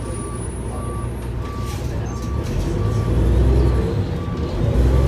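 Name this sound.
bus engine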